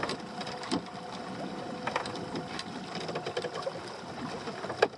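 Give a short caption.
A lobster-pot line being hauled by hand over the gunwale of a small open boat at sea: water sloshing against the hull in surges, with scattered knocks and clunks from the rope and boat, over a faint steady hum.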